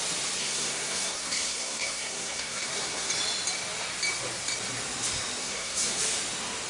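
Beer bottling line running with a steady machine hiss, and glass bottles clinking against each other on the conveyor several times at irregular intervals.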